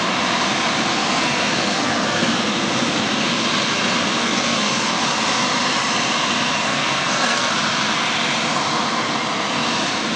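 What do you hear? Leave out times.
AV-8B Harrier II jet hovering, its Rolls-Royce Pegasus vectored-thrust turbofan giving a loud, steady jet roar.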